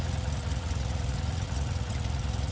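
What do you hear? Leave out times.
A small engine running steadily at idle, with an even low pulsing throb.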